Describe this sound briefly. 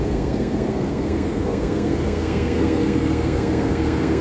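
Excavator's diesel engine running steadily, its pitch shifting now and then, over water rushing through a breach in a beaver dam.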